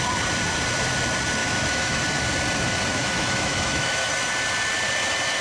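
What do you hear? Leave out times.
Two jet dragsters' jet engines running on afterburner: a loud, steady rush of noise with a high, steady turbine whine over it.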